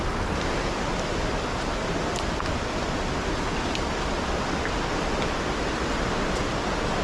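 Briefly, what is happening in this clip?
Steady rush of flowing water from the river and falls.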